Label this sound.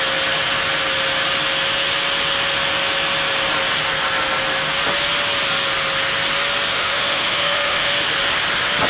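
angle grinder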